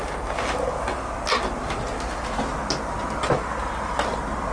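A few sparse, uneven footsteps with light cracks and crunches of old wood and dry debris underfoot.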